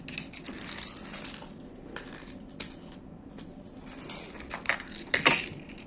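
Crinkling and small clicks of craft materials being handled at a table, with a louder crinkle about five and a half seconds in.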